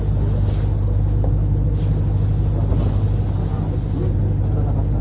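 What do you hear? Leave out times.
Steady low drone of a fishing boat's motor running, with scattered short clicks over it.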